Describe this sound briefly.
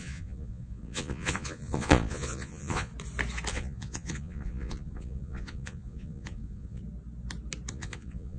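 Sticker book pages and sticker sheets being leafed through and handled.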